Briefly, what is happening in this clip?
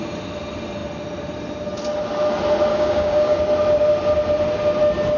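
Rodalies electric commuter trains running through the station: a steady electric whine, with other tones gliding up and down in pitch, over the rumble of the wheels.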